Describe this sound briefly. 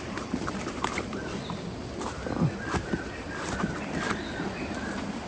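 Footsteps crunching and rustling through dry leaf litter and twigs, many short crackles at walking pace.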